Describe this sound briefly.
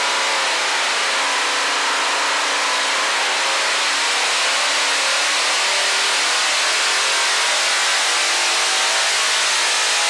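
572-cubic-inch all-aluminum supercharged Hemi V8 with twin carburettors running hard at high revs on an engine dyno.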